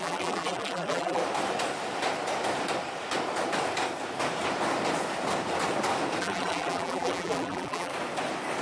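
Passenger train running over a steel truss railway bridge: a steady rumble of wheels on the rails with a dense run of sharp, irregular clicks and clatter.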